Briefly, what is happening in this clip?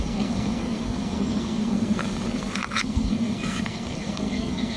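Open farm-field ambience: a steady low hum under scattered high animal chirps and short trills.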